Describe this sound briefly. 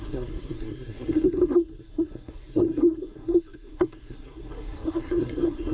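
Muffled underwater sound picked up by a camera held below the surface while snorkeling: water swishing and gurgling in uneven surges over a low rumble.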